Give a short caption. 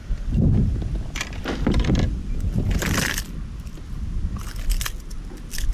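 Water splashing and sloshing in several separate bursts over a steady low rumble.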